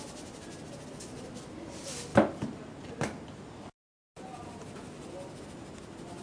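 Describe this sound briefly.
Salt being shaken and sprinkled over raw chicken drumsticks.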